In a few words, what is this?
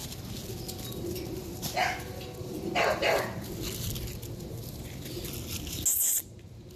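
puppy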